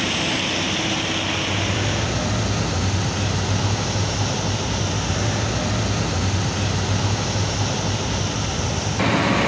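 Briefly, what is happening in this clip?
Heavy military vehicle engines running with a steady low hum.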